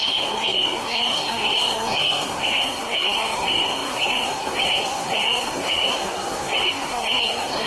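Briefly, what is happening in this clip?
Forest ambience.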